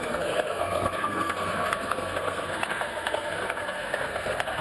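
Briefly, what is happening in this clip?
Model train running along three-rail metal track.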